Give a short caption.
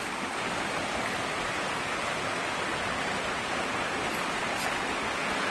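Steady rushing of a stream flowing over rocks.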